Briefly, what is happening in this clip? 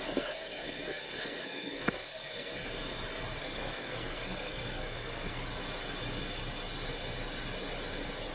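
High-pressure steam rushing steadily through the plant's valve and header piping during a blowdown of the steam header, as the valve is stepped by hand.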